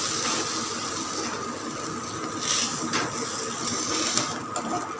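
Wooden spatula stirring and scraping a thick mix of semolina and gram flour in sugar syrup around a nonstick pan, in soft repeated strokes, over a faint steady tone.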